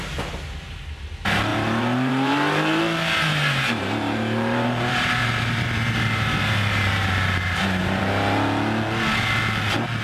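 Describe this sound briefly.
2001 Porsche 911 (996) 3.4-litre flat-six revving again and again through custom stainless steel headers, an X-pipe and Fabspeed mufflers, its pitch rising and falling, in several short clips joined by sudden cuts.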